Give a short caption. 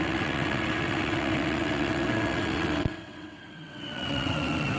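Refuse collection truck running at the kerb with its hydraulic bin lifter and compactor working: a continuous engine and hydraulic whine whose tones slide up and down, with a few metallic knocks.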